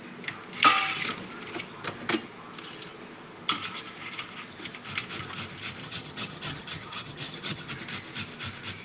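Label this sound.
food preparation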